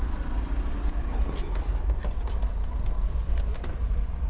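A few light clicks and taps from the dashcam power wire and the bare pillar being handled during routing, over a steady low rumble.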